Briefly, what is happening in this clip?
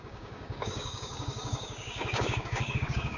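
Motorcycle engine running at low speed over a rough gravel track, its exhaust giving an even, low thumping.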